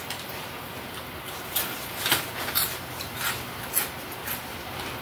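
Fried chicken being eaten: irregular soft clicks and crunches of chewing and lip smacks, about nine over several seconds, over a faint steady low hum.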